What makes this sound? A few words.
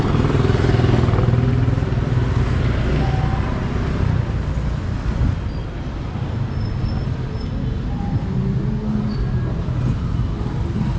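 street traffic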